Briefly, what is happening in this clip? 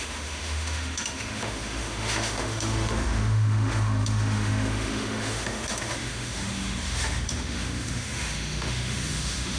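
Buttered shrimp sizzling in a stainless steel frying pan while a utensil stirs them, clicking and scraping against the pan many times.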